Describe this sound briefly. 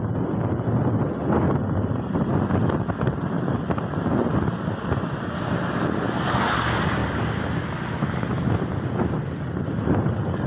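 Wind rushing over the microphone of a moving motorcycle, with its engine running underneath.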